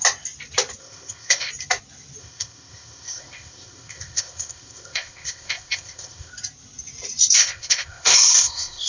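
Irregular small clicks and ticks of a screwdriver on the terminal screws of a pull-chain light fixture as the wires are worked off them, with a denser run of clicks and a short ringing metallic clink near the end.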